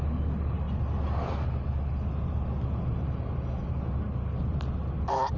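Steady low rumble of a moving car's cabin, with a short, loud burp from a passenger about five seconds in.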